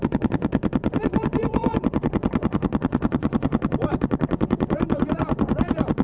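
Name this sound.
paintball marker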